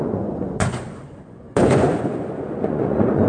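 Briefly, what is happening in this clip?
Fireworks display.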